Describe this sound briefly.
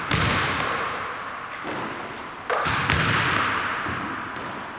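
A basketball thudding repeatedly on a hardwood gym floor and against the hoop. Each impact rings on in a long echo around the empty hall.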